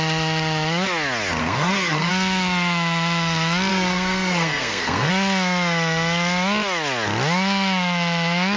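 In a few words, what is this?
chainsaw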